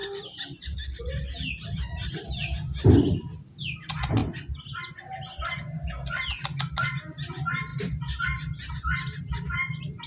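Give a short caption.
Young birds chirping: many short, high, falling chirps repeated throughout, over a steady high-pitched hiss.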